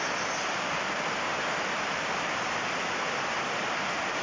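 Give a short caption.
Steady, even rushing noise with no changes in level.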